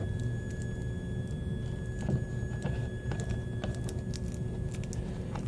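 A few sharp clicks and knocks from magnets being handled against a tape-wrapped toroid transformer, the sharpest about two seconds in. Under them runs a faint steady high-pitched tone with a low hum.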